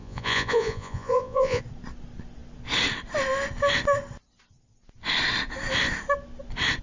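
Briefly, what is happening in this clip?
A young woman crying: short whimpering sobs broken by gasping breaths.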